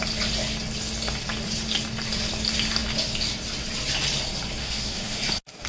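Garlic, green chili and ginger frying gently in hot oil in a clay pot: a steady sizzle with small crackles. Near the end the sound cuts out for an instant, then comes back louder.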